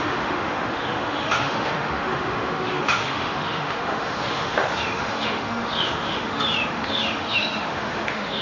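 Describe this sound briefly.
Birds chirping.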